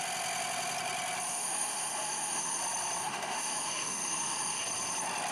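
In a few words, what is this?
lathe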